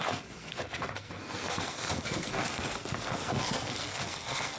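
Hands rummaging in a cardboard shipping box, rustling and crinkling packing paper and bubble wrap, with many small irregular taps and knocks.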